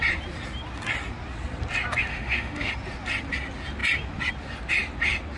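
Ducks quacking: short calls coming in quick runs of two or three, over a steady low rumble.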